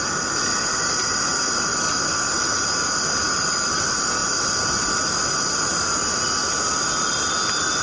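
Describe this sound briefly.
Steady, unchanging drone: high whining tones over a dense hiss, like a nature-ambience bed.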